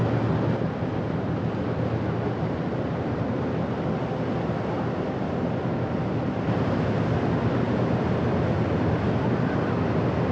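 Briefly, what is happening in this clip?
Steady rush of river water and wind, with the low drone of the passing motor tanker Concentus's diesel engine underneath.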